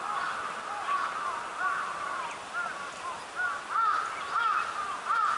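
Japanese grosbeaks calling: many short, arched call notes overlapping at several pitches, with the strongest calls coming from about three and a half seconds in.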